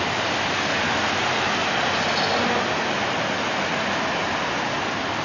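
Heavy rain falling in a steady downpour, a loud, even hiss.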